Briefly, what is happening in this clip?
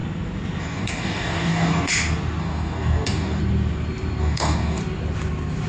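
Disposable lighter being struck to light a candle: about five sharp clicks.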